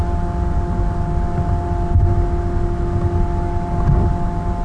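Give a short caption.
Steady background hum and low rumble, with a few constant tones held through.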